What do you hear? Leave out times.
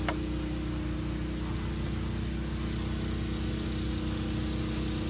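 A small engine running steadily, a constant hum that does not change.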